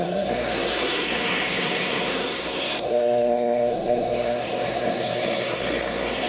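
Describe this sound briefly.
Electric bench buffer running with a steady whine while a hoof knife blade is held against the spinning wheel to sharpen it, giving a grinding hiss.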